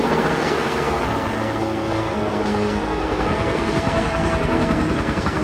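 Helicopter rotor chopping overhead in a fast, steady beat.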